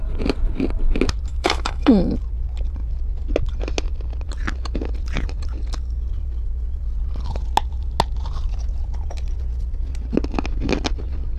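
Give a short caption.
Dry clay crunching and being chewed right at a clip-on microphone.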